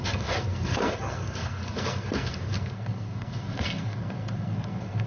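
A handful of short knocks and clunks, the loudest about a second in and the last near four seconds, over a steady low hum.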